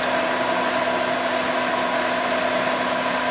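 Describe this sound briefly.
Sharp RB10 bed mill's spindle head running steadily, its motor and drive giving a steady whine made of several tones.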